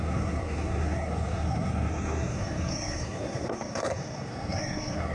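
Steady low drone of a Cessna F150L light aircraft engine overhead, with birds chirping high above it. A sharp knock and a short bump about three and a half seconds in, from the camera being handled as it swings.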